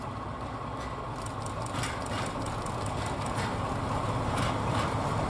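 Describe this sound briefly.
Two diesel locomotives double-heading a train of coaches run past.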